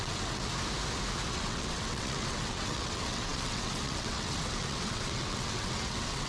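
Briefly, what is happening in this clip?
Steady, loud drone of a small jump plane's engine and propeller, heard inside its cabin in flight, with a constant hiss of air over the airframe.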